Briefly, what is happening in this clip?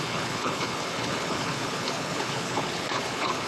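Scattered light taps and clicks of a screwdriver probing rusted sheet steel, over a steady background hiss.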